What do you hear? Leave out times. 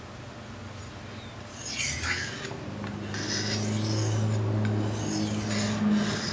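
High-carbon steel kitchen knife blade stroked back and forth along a wet whetstone.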